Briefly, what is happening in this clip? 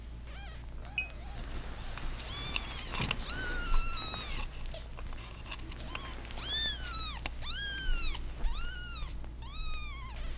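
Newborn kittens mewing.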